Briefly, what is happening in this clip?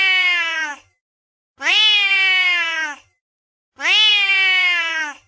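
Recorded angry domestic cat meow from a cat-sounds app.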